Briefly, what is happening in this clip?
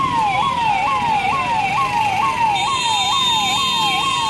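Two vehicle sirens sounding together.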